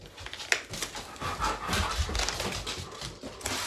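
A dog panting close by, unevenly, with a single sharp click a little under a second in.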